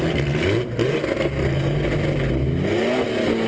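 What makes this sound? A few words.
truck engine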